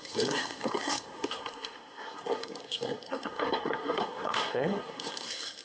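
Thin plastic bag crinkling and rustling in irregular bursts as it is handled around a stand mixer's bowl.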